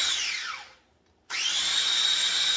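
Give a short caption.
Small electric food chopper running loaded with chilies, garlic and lime juice for a dipping sauce.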